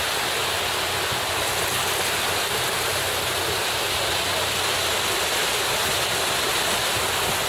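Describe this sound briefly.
Small sea waves washing in shallow surf, a steady rushing with wind buffeting the microphone.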